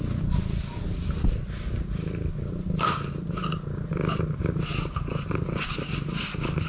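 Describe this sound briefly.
Domestic cat purring steadily, with scattered clicks and rustles as it bats at a paper ball in a cardboard toilet roll.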